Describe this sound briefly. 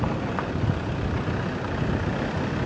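Vehicle driving over a rough, rutted dirt road: a continuous low rumble of engine and tyres, its loudness rising and falling unevenly with the bumpy surface.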